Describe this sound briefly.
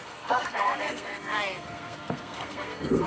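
Indistinct voices.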